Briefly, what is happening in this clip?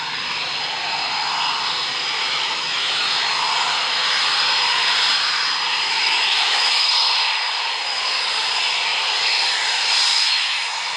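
Twin EJ200 turbofan jet engines of RAF Eurofighter Typhoons running at taxi power.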